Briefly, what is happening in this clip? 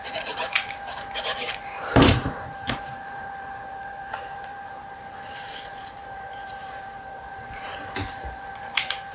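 Paper cut-outs being handled and pressed down on a card on a wooden table: mostly quiet.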